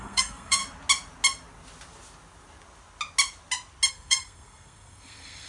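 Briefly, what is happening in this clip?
A purple plush squeaky toy squeaked in quick short squeaks, in two runs of about five or six.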